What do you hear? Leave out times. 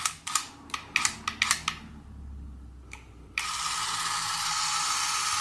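Braun Nizo S30 Super 8 cine camera's electric motor whirring in several steady runs.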